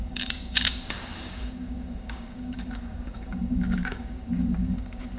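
Small metal clicks and taps as a finned aluminium tappet cover and its bolts are handled and fitted to a motorcycle engine by hand: a few sharp clicks in the first second, then scattered light ticks over a faint low hum.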